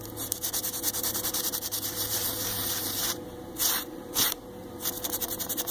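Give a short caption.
A metal nail-stamping plate being wiped clean with a pad.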